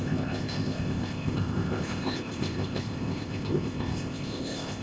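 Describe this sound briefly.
Pak Business Express passenger train running along the track, heard from the carriage side: a steady rumble of wheels on the rails.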